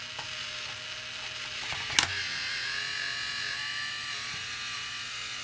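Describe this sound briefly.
Small battery-powered toy drill motor from a kids' construction-truck kit whirring steadily in reverse as its Phillips bit backs out a plastic wheel screw.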